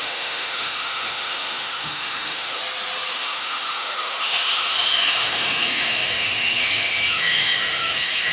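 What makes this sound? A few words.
angle grinder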